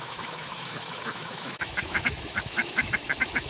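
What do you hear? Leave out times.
A flock of domestic Indian Runner ducks quacking.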